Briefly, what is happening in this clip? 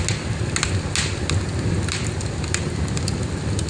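Wood logs burning in a fireplace: a steady low rumble of flame with scattered sharp crackles and pops.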